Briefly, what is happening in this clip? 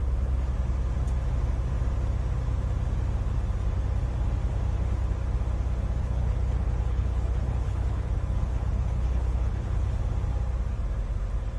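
Semi truck's engine and road noise heard from inside the cab while cruising at about 45 mph: a steady low rumble.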